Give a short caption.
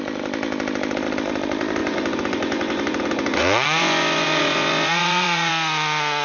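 Stihl MS 194T top-handle chainsaw, a small two-stroke, cutting tree limbs.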